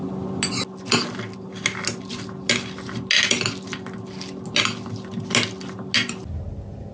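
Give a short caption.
Metal spoon clinking and scraping against a glass baking dish while stirring a dressed broccoli salad.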